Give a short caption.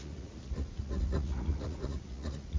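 Felt-tip pen writing on paper: faint short scratching strokes as a few words are lettered.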